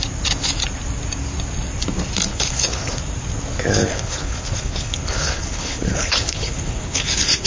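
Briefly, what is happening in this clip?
A fillet knife being worked along the backbone of a fluke (summer flounder).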